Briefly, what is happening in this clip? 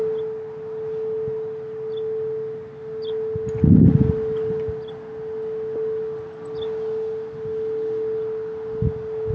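Frosted crystal singing bowl being sung with a wand around its rim.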